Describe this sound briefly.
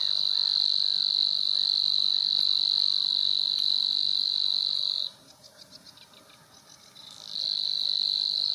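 Savi's warbler singing: long, even, insect-like buzzing reels at a single high pitch.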